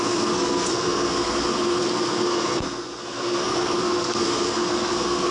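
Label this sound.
machine hum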